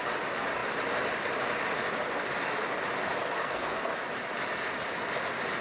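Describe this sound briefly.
A plastic shopping cart riding a cart escalator (Vermaport), heard from inside its basket: a loud, continuous rattling clatter with many small clicks as the cart and its wheels shake on the moving conveyor.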